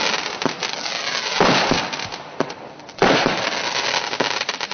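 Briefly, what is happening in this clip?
Kombi-1 fireworks battery (a multi-shot consumer cake) firing shot after shot, each shot a sharp bang trailed by crackling.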